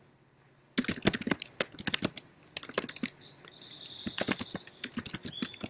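Typing on a computer keyboard: a quick, uneven run of keystrokes that starts about half a second in, after a brief silence.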